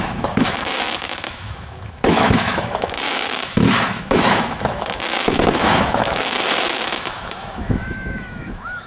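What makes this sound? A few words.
firework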